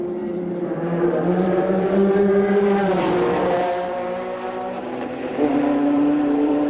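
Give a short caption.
Endurance racing prototypes and GT1 race cars passing at speed one after another, their engines rising and falling in pitch through gear changes and pass-bys.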